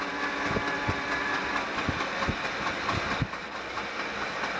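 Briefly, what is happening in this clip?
Southern Pacific EMD GP9 diesel locomotives running steadily at about 25 mph, engine tones held throughout, with repeated thumps from a flat spot on a locomotive wheel. Heard from a vehicle pacing the train, with its road and wind noise underneath.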